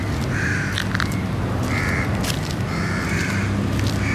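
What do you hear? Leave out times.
Domestic cat meowing again and again, some of the calls long and falling in pitch.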